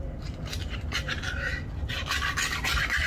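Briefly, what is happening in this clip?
Kitchen knife sawing through a raw mackerel along its backbone to cut away a fillet.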